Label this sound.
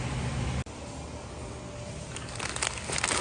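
plastic bag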